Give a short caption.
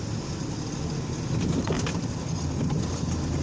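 Truck engine heard from inside the cab while driving slowly on a rough, potholed hill road, its pitch rising and falling with the throttle. A few knocks from the bumpy road come through early on.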